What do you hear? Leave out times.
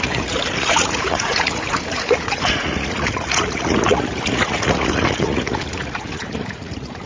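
Wind gusting across the microphone beside a choppy lake, with water lapping at the shore.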